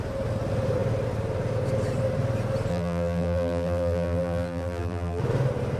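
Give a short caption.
Small engine of a Turnpike Cruisers miniature ride car running steadily as it is driven, with a whine whose pitch shifts a few times as the car speeds up and slows.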